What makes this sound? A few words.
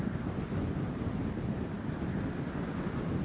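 car road noise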